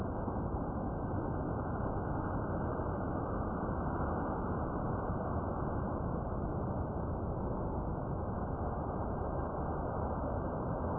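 A thunderstorm's own recorded sound slowed to one tenth of its speed, which turns it into a steady, deep rushing rumble.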